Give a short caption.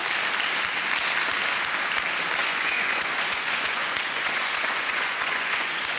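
Audience applause.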